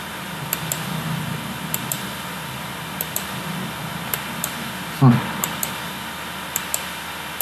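Computer mouse clicks, mostly in close pairs, about one pair a second. One short, louder low sound comes about five seconds in.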